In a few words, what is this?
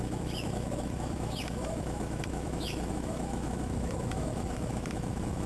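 bird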